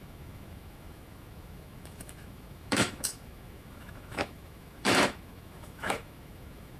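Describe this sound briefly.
Hard plastic bottle caps clacking as they are handled, knocked against each other and set down on a plastic Lego baseplate: a string of about eight sharp knocks at uneven intervals.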